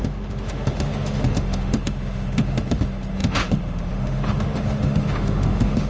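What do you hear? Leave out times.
Valtra forestry tractor's diesel engine running steadily as it hauls a loaded log trailer through mud.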